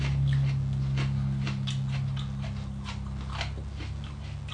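Chewing on whole raw Aji Omnicolour chilli pods, which are crunchy: irregular small crisp crunches. A steady low hum runs underneath, louder in the first half.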